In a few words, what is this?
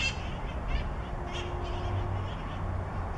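parrot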